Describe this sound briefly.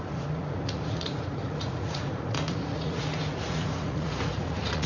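Sparse, light, irregular clicks of thread being wound around the small nails of a string art board, the thread catching and slipping on the nail heads, over a faint steady hum.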